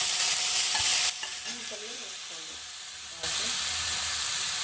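Chopped onions sizzling in hot oil with mustard seeds in a steel kadai while a metal ladle stirs them. The sizzle dips quieter for about two seconds in the middle and then comes back.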